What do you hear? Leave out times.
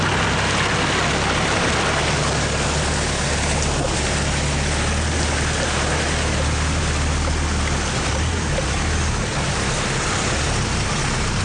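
Off-road 4x4's engine running steadily as it drives along a rough trail, heard from inside the cabin, with a constant rush of wind and road noise over the low engine hum.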